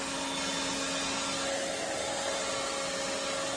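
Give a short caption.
Handheld leaf blower running steadily, blowing leaves and debris across a concrete walkway: a rush of air with a steady whine that dips briefly a few times.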